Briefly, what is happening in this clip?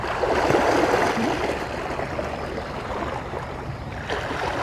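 Sea water washing and lapping against shoreline rocks.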